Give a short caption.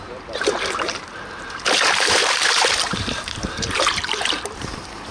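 Hooked catfish thrashing at the water's surface as it is pulled in on a set line.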